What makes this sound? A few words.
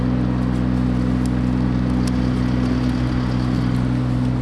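engine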